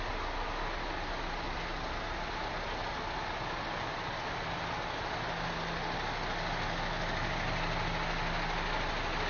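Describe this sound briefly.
MAN TGX 26.440 tractor unit's 440 bhp common-rail turbo diesel engine idling steadily.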